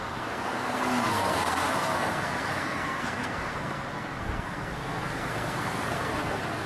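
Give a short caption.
Road traffic on a multi-lane city street: cars passing one after another over a steady traffic hum.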